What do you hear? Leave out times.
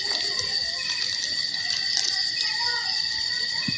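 Steady night chorus of insects, a continuous high-pitched trilling at two steady pitches.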